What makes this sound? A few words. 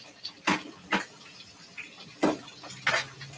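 knife chopping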